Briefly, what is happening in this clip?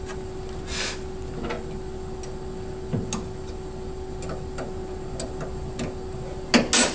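Light clicks, taps and scrapes as plastic chips are cleared by hand from a milling machine's steel vise, over a steady faint hum.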